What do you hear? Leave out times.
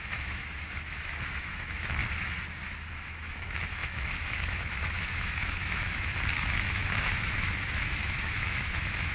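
Wind rushing over the camera microphone on a moving Yamaha FJR1300 motorcycle, over a low drone from the bike's inline-four engine and tyres.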